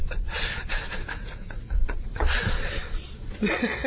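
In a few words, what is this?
laughter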